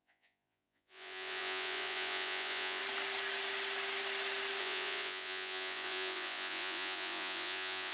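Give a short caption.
Electric drill driving a disc sander: a few light clicks.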